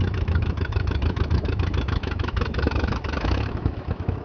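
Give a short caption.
Allis-Chalmers WD tractor's four-cylinder engine running with steady firing pulses.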